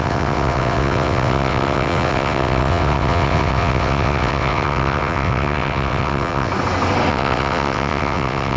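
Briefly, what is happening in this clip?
Truck on the move.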